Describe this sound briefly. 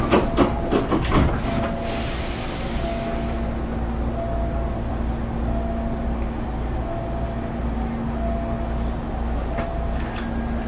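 Hankyu 8300 series electric train running, with its Toyo GTO-VVVF inverter and traction motors whining in a pitch that rises as the train gathers speed.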